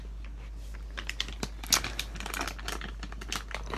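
Plastic blind-bag toy packet crinkling as it is picked up and handled, with irregular crackles that grow busier from about a second in.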